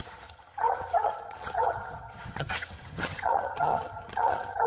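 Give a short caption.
A redtick English coonhound barking treed.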